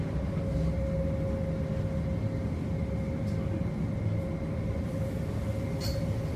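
Light-rail tram running, heard from inside the passenger car: a steady low rumble with a steady whine over it, and one brief click near the end.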